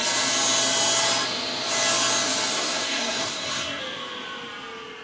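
Table saw ripping a thin 1/16-inch strip off the edge of a plywood piece, the blade's cutting hiss coming and going over the motor's steady whine. About four seconds in the cutting stops and the saw's pitch falls as it winds down, with a short knock near the end.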